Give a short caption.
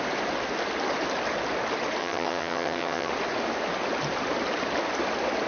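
Shallow stream running steadily over pebbles and stones, a continuous rushing and babbling of water.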